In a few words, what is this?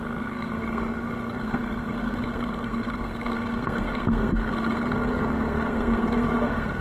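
vehicle engine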